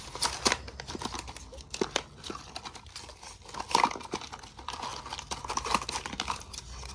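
A small handmade paper packet, wrapped in tape, being worked open by hand: the paper and plastic tape crinkle and rustle in short, irregular crackles.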